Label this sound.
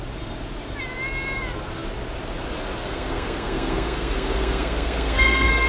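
cat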